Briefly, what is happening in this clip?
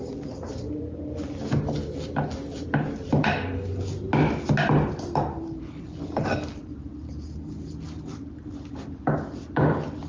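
A spoon knocking and scraping irregularly against a pot as gari and hot water are stirred and mashed into thick eba dough.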